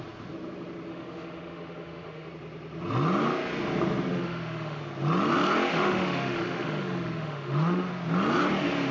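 Ford Mustang GT V8 on its stock exhaust, idling just after start-up, then revved four times: a rev about three seconds in, a longer one about five seconds in, and two quick blips near the end, each falling back to idle.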